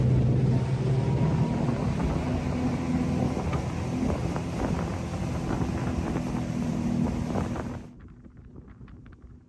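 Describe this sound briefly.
Boat engine speeding up.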